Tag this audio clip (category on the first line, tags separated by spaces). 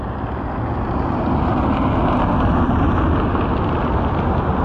Soundscapes > Urban
car traffic vehicle